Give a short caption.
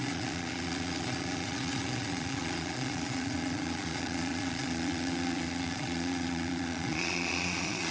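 Drag-racing car engines held at steady revs on the starting line.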